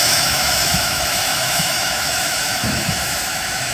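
Steam locomotive hissing steadily as steam blows out low at the front by the cylinders, with its cylinder drain cocks open. The hiss eases off slowly, with a few faint low thumps under it.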